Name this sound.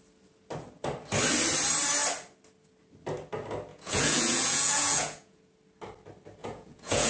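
cordless drill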